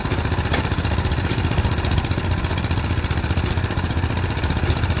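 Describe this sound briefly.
Vibratory plate compactor's small engine running steadily, with a fast rattling pound from the vibrating plate on the dirt.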